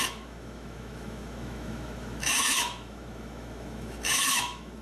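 Saw file rasping across the steel teeth of a Spear and Jackson dovetail saw, three short strokes about two seconds apart: the teeth are being sharpened to a rip profile, the file held flat and straight across.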